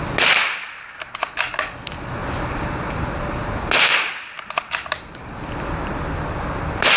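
Three shots from an SDM 98-K .22 LR bolt-action rifle, a Mauser 98 copy, about three seconds apart. Each shot is followed by a quick run of clicks as the bolt is worked to eject the spent case and chamber the next round.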